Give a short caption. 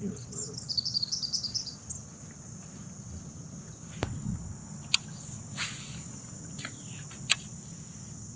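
Insects droning steadily at a high pitch.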